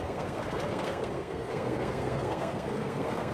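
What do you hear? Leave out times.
Off-road buggy driving along a rough dirt track: its engine running steadily under way, mixed with rumble from the tyres on the track.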